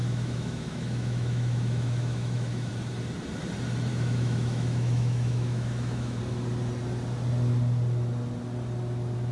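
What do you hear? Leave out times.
Cabin sound of the Piper PA-31 Navajo's twin piston engines and propellers in flight.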